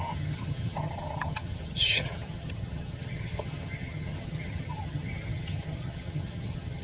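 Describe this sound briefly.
Steady high-pitched insect buzz from the surrounding forest.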